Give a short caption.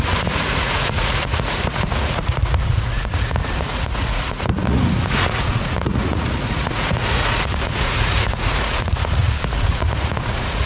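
Aerial fireworks display: shells bursting one after another, many sharp bangs close together over a continuous hiss.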